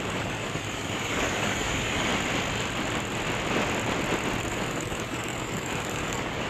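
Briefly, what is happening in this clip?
Honda CB500 parallel-twin motorcycle running steadily at road speed, its engine hum under heavy wind and road rush on the bike-mounted microphone.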